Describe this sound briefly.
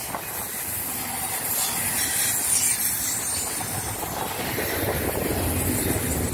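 Double-stack container train's well cars rolling past at track speed: a steady rumble of steel wheels on rail with occasional clacks.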